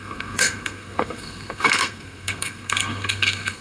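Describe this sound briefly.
Light clicks and ticks of small hand-handled parts as the spindle lock button of a Proxxon FBS 240E mini drill is pressed and its collet head unscrewed.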